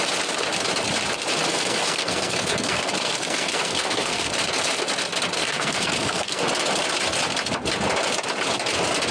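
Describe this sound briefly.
Heavy rain and hail hitting a car's roof and windshield, heard from inside the car: a loud, steady clatter of many small hits.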